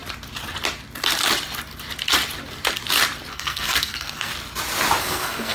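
Fresh collard green leaves being torn from their stems and crumpled by hand: a run of short, crisp crackles and rustles, one every half second or so.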